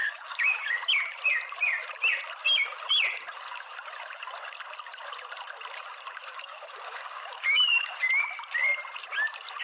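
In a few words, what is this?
leafbird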